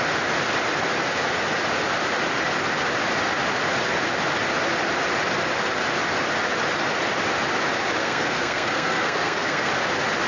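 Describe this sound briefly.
Torrential tropical rain pouring down steadily, with water streaming off the edge of a roof.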